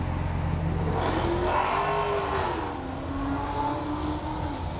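A car engine running: a low steady hum, then from about a second in a pitch that rises and then falls away over about three seconds.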